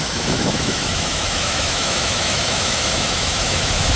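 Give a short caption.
Tac Tình waterfall: a steady rush of falling water.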